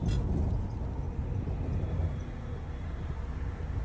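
Steady low engine and road rumble inside a moving bus.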